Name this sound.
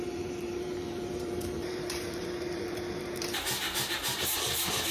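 power hammer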